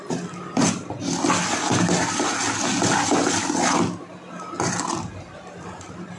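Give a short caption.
Thick dahi vada batter being beaten round a steel bowl: irregular wet slaps and squelches, sometimes with a light scrape on the metal.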